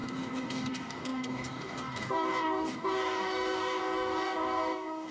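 Diesel freight locomotive passing with the rumble and clatter of its train. About two seconds in, its air horn gives a short blast, then a longer one of about two seconds.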